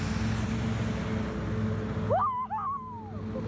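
Hovercraft engine and fan running steadily. About two seconds in, a short, loud warbling call that slides up and down in pitch cuts through.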